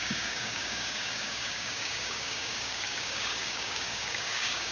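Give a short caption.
Red-hot steel quenched in a forge's water trough: a steady hiss of steam and rushing water.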